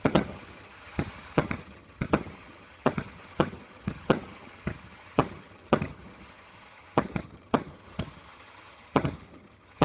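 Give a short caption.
Aerial fireworks display.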